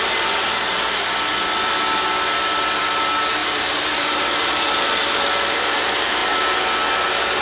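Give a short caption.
iRobot Roomba robot vacuum running its spot-cleaning cycle: a steady whir of its vacuum motor and brushes with a thin, steady high whine, unchanging in loudness.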